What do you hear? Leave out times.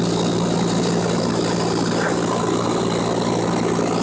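Cessna 182T's six-cylinder Lycoming IO-540 engine and propeller running steadily in flight, heard inside the cabin as a loud, even drone.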